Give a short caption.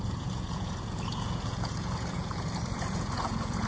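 Steady low rumble with faint trickling water.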